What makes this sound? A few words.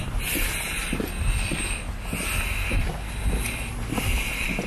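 footsteps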